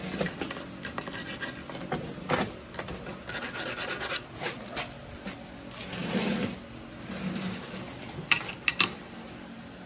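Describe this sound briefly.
Latex rubber mold being peeled and worked off a cast statue: irregular rubbing and scraping of rubber against the rough casting, with scattered knocks as the statue is handled and turned on a plywood board. A steady low hum runs underneath.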